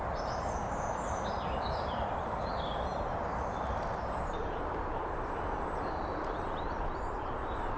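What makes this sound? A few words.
ambient rumble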